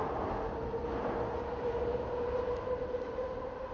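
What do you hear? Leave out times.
Market-Frankford Line elevated train passing overhead on its steel structure.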